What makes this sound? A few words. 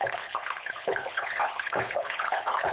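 deep fryer oil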